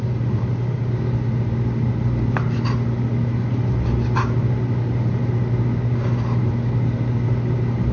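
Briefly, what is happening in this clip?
Kitchen knife cutting through a smoked sausage onto a plastic cutting board, making scattered short clicks as the blade meets the board, over a steady low machine hum.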